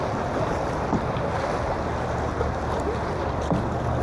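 Choppy river water rushing and slapping steadily against a kayak's hull, with two sharp knocks against the boat, the louder one near the end.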